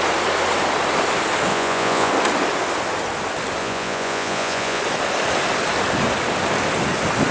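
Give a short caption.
Sea surf washing against a rocky shore, a steady rushing with wind blowing across it.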